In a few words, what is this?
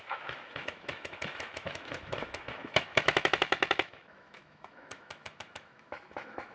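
paintball marker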